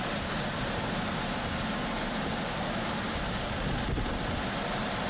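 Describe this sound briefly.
Hurricane-force wind and heavy driving rain, a loud steady rush of noise with a low rumble underneath.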